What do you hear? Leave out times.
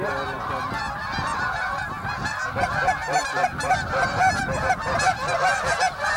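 A large flock of geese honking, a continuous din of many overlapping calls with no break.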